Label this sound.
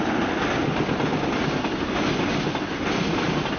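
freight train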